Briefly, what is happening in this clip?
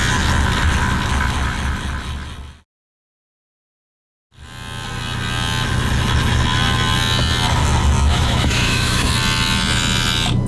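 A battery electric toothbrush buzzes steadily as it scrubs softened paint and stripper off a plastic miniature under water.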